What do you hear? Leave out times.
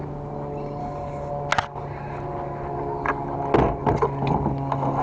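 A motor running steadily with a low hum and overtones, broken by several sharp knocks and bumps of handling.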